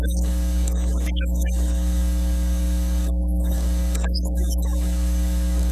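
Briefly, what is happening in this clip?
Steady electrical mains hum with a ladder of higher buzzing overtones, unchanging throughout.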